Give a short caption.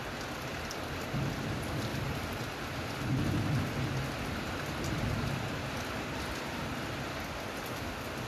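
Steady rain falling on corrugated metal roofs.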